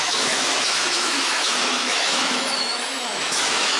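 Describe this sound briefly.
Radio-controlled stockcars racing past close by: a steady rushing hiss of motors and tyres on the track, with faint high whines gliding as cars pass, dipping and surging a few times as the pack goes by.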